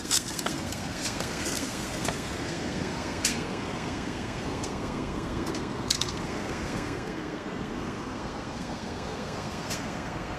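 Steady rushing roar of water pouring through a spillway, with a few sharp clicks on top.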